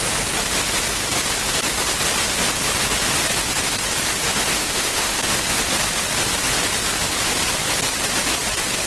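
Steady, even hiss of recording background noise, with no other sound standing out.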